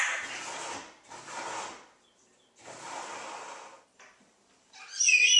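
African grey parrot making three breathy, raspy noises, then a loud whistled call falling in pitch near the end.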